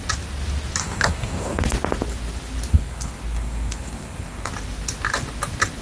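Hamster gnawing a seed held in its front paws: small crunching clicks, with a quick run of about four sharp cracks about one and a half seconds in and a scatter of smaller clicks near the end.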